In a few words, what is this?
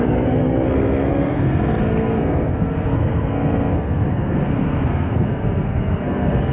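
motorcycle engine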